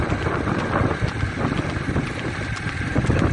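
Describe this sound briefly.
Wind buffeting the microphone of a moving vehicle over the steady sound of its motor, with a galloping horse's hooves clattering on the asphalt and growing fainter as the horse drops behind.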